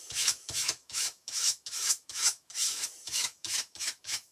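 Glue stick rubbed back and forth over paper, scraping in quick strokes of about three a second as glue is spread over a paper collage.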